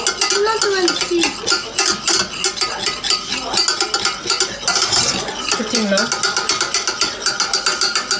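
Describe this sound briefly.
Wire whisk beating a thick mixture in a stainless steel pot, the wires clicking and scraping against the metal in a fast, steady rhythm.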